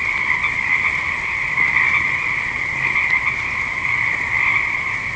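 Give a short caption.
A chorus of frogs croaking in a steady, unbroken din.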